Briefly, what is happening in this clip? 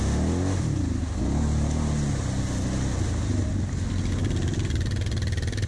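Kawasaki KVF 750 Brute Force ATV's V-twin engine running under load while the quad drives through muddy water.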